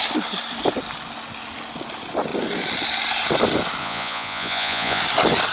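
Small brushed electric motor of a WLToys 18401 1:18 RC car whining as it drives, its plastic tyres churning over icy snow with little grip. The sound starts suddenly, drops a little about a second in, then builds again.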